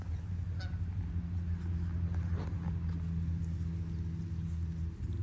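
Canada geese giving short honks over a steady low rumble.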